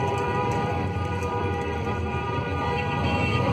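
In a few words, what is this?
chord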